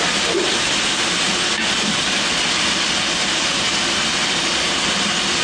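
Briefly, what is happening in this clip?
A large batch of sliced onions frying in oil in a big biryani pot: a steady sizzle, with a ladle stirring and now and then knocking against the pot.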